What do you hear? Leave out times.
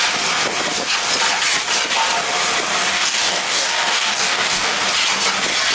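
Long-handled hoe scraping and dragging through damp, gritty paving-block mix on a concrete floor: a continuous rough scraping made of many short strokes.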